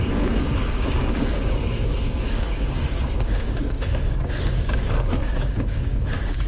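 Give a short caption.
Cyclocross bike riding fast: knobby tyres crunching and rattling over gravel, with wind rumbling on the microphone.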